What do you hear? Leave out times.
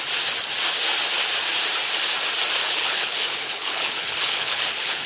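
Heavy thunderstorm downpour drumming on a moving vehicle's windshield and body, with tyres hissing through water on the road and gusting wind, heard from inside the cab as one steady, loud wash of noise.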